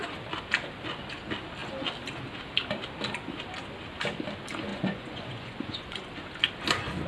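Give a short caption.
Eating rice and curry by hand from a steel plate: fingers squishing and mixing the food on the metal, with chewing and lip smacks. The sound comes as irregular small clicks and smacks.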